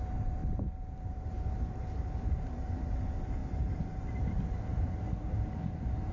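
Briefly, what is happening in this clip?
Class 377 Electrostar electric multiple unit running slowly past along the platform: a continuous rumble of wheels on the rails with a thin steady whine over it.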